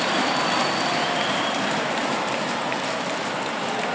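Steady murmur of a large indoor basketball crowd filling a packed arena, with no distinct cheers or impacts.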